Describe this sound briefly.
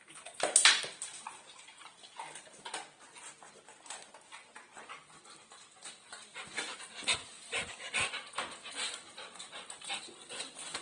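A bull terrier panting close up, with scattered clicks and handling knocks.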